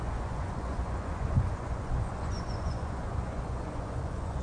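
Low, fluttering rumble of wind on the microphone in an open field, with faint short bird chirps now and then and a single soft bump about a second in.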